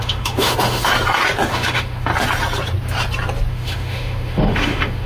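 A person eating from a plastic takeout tray: a metal spoon and fork scraping and clicking against the plastic, most often in the first couple of seconds, with chewing, and a dull knock about four and a half seconds in.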